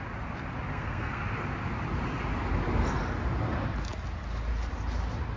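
A road vehicle passing on the highway, its tyre and engine noise swelling to a peak about halfway through and then fading.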